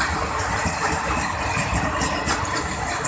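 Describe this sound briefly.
Freight train of loaded flat wagons rolling past at close range: a steady rumble of steel wheels on the rails, with a few faint clicks.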